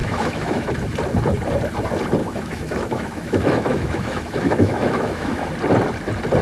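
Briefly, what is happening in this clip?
Wind rushing over the microphone aboard a small sailing yacht under way, swelling and easing in irregular gusts, with water washing along the hull underneath.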